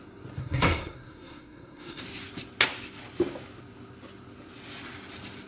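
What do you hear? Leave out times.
Steel pot lid set down on a pan.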